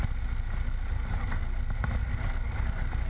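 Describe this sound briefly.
Honda Varadero motorcycle running steadily on the move, a loud, even low rumble with rushing noise.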